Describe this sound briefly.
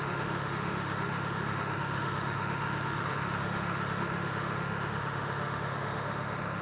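An engine idling steadily with an even, unchanging hum.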